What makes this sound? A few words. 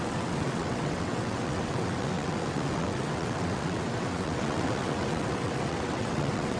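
noise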